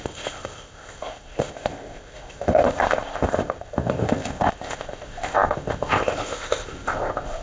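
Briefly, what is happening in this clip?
Small cardboard box being handled and opened by hand: tape peeled off, the lid scraping as it slides, and bubble-wrap packaging rustling. It comes as scattered taps and scrapes.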